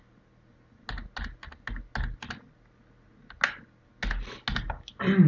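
Typing on a computer keyboard: a run of separate key presses. About four and a half seconds in there is a louder, short sound that falls in pitch.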